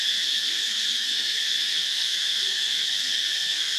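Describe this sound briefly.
Steady chorus of insects, a continuous high-pitched buzz that holds level and unbroken throughout.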